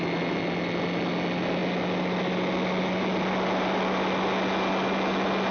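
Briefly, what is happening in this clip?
Formula Ford 1600 racing car's four-cylinder engine under hard acceleration, heard from the cockpit.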